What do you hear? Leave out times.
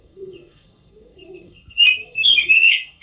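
Oriental magpie-robin (kacer) calling from its cage.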